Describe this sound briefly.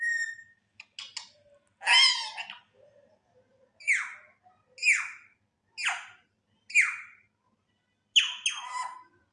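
Indian ringneck parakeet talking in a high, squeaky mimicked voice.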